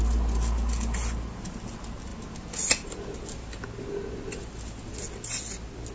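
Small scissors snipping around a stamped motif cut from paper: faint, quick snips, with one sharper click about three seconds in.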